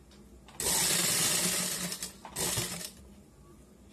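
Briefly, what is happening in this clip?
Sewing machine stitching in four separate runs with pauses between them.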